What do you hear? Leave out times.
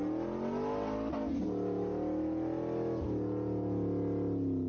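Supercharged 5.4 L V8 of a Ford SVT F-150 Lightning pickup revving hard during a burnout, spinning the rear tyres.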